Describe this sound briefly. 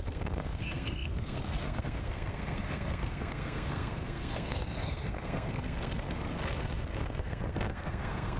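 Heavy wind buffeting on the microphone of a camera moving along on a motorbike, over a steady low rumble of road traffic.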